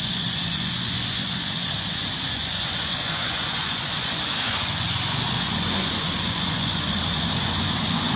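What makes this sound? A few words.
engine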